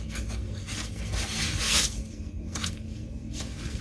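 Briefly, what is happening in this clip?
Sheets of cardstock being handled and slid over a craft mat: scattered paper rustles and light clicks, over a faint steady low hum.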